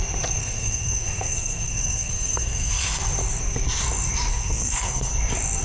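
Night insects (crickets) trilling steadily in a high, even tone, with a few faint knocks and a brief soft hiss about three seconds in.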